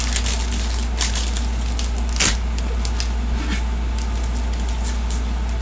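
Steady low hum with faint scattered ticks and rustling, and one louder short rustle about two seconds in.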